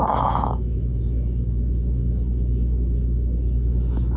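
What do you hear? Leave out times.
French bulldog snoring in its sleep.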